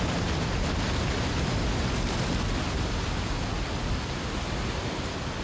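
Strong wind blowing through autumn trees, with dry leaves rustling and blowing: a steady rushing hiss that eases slightly toward the end.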